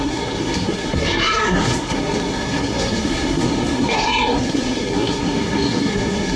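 White domestic cat meowing twice while being stroked: once about a second in and again about four seconds in, the second call rising and falling in pitch.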